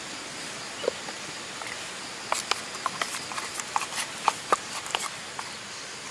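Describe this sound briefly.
Wooden spoon and hands working egg and shredded vegetables in a small steel mug.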